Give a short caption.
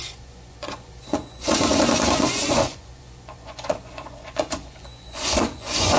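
DeWalt 20-volt cordless driver running in three short bursts to back screws out of a console-lid hinge.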